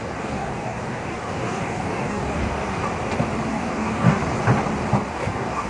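Diesel engine of a Caterpillar hydraulic excavator running steadily as it dumps a bucket load and swings its arm back. About four to five seconds in come three or four sharp knocks.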